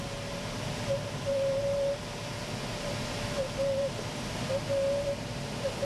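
Steady airflow noise inside the cockpit of a Cirrus 75 glider in flight, with a thin, steady high tone that wavers slightly throughout.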